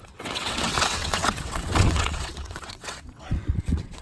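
Crinkling and rubbing of a flexible twin-wall polycarbonate greenhouse door panel being pushed open right against the microphone, loudest about two seconds in.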